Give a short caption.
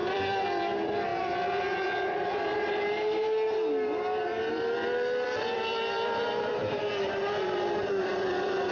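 Several small winged sprint cars racing on a dirt oval, their engines running together at high revs. The pitch rises and falls as the cars go down the straights and lift for the turns.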